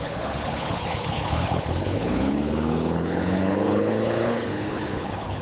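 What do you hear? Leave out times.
Classic NSU cars driving slowly past one after another, their small engines running steadily.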